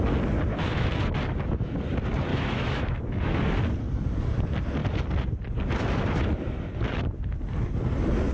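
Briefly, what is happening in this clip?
Wind buffeting the microphone of a camera moving fast downhill, over the hiss of edges carving packed snow.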